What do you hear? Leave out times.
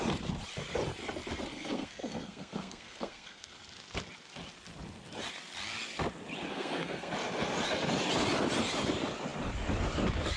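Large Arrma RC car running hard over gravel: loud tyre and gravel noise that swells and falls as it drives.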